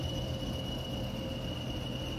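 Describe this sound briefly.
English Electric Class 20 diesel locomotive D8188 drawing its train slowly past.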